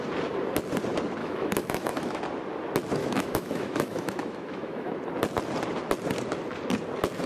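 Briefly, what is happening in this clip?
Aerial fireworks crackling.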